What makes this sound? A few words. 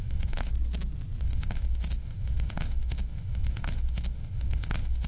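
static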